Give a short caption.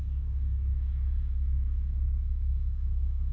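BMW Z4 E89 sDrive23i straight-six through an Eisenmann sport exhaust, heard at the tailpipes while driving: a steady low drone at cruise.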